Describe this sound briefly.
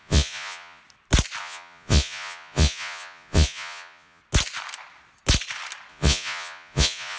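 Henry Frontier H001T .22 lever-action rifle fired in quick succession.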